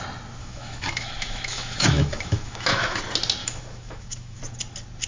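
Soft rustles and small clicks as sewn fabric is drawn out from under a sewing machine's presser foot and the threads are snipped with small scissors, over a steady low hum.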